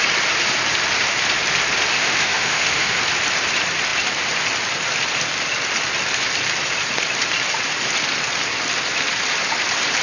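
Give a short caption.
Heavy rain mixed with hail pouring down in a dense, steady hiss.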